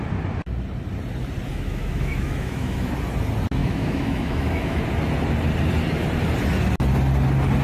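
City street traffic: a steady wash of passing cars and engines with tyre noise, broken by brief dropouts at edits. Near the end a car passes close and louder, its engine drone standing out.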